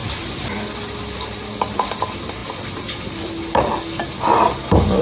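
A few light clicks, then two sharp knocks of kitchen items, a tin of black pepper among them, being set down on a wooden cutting board.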